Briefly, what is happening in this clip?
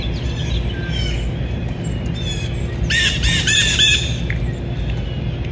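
Many small birds chirping in quick, overlapping short calls.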